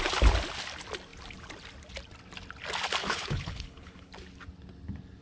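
A hooked largemouth bass thrashing and splashing at the water's surface beside the boat as it is played in: two bursts of splashing, the second about two and a half seconds in, over a faint steady hum. A short sharp knock comes near the end.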